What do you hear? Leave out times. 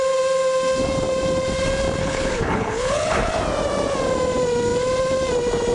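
Multirotor FPV drone's electric motors and propellers whining steadily, pitch dipping and rising several times as the throttle changes, with a hiss of air over the onboard camera's microphone.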